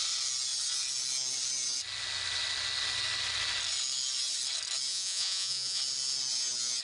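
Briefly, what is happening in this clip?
Angle grinder running under load, grinding down the edges of a hole freshly bored in a metal plate: a steady whine that dips and changes as the disc bites.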